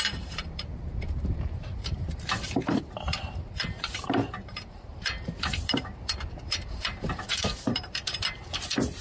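Steel open-end wrench clicking and clinking on a tight injector fuel-line nut of a Caterpillar 3406B diesel head as the nut is worked loose: irregular sharp metal taps over a low rumble, the loudest knock right at the start.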